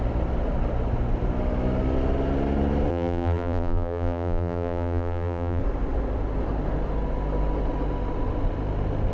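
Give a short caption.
Triumph Tiger Explorer 1200's three-cylinder engine running as the bike rides along, over a steady low rumble of wind and road noise.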